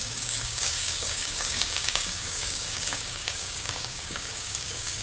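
Chopped onion and green chilli sizzling in hot oil in a metal kadhai, a steady hiss, with a wooden spatula stirring and scraping against the pan in short clicks now and then.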